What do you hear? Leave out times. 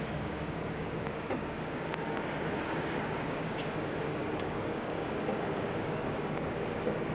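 Heavy wrecker's diesel engine running steadily under a constant hiss.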